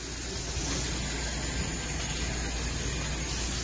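Water running steadily as a little water is added to thin a chile-and-mole sauce that has grown too thick; the flow gets a little louder about a second in and again near the end.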